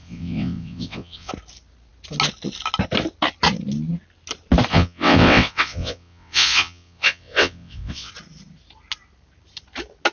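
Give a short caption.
Plastic wrapping and bubble wrap crinkling and rustling, with cardboard box flaps and hard plastic blender jars and parts knocking as they are handled, in irregular bursts and sharp clicks.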